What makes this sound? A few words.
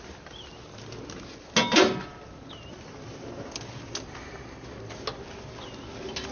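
electric meter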